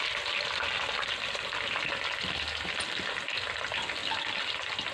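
Sliced bitter gourd (karela) just added to hot oil in an aluminium karahi, frying with a dense crackling sizzle that slowly eases.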